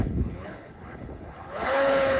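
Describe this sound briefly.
Snowmobile engines working in deep powder. First a steady engine drone.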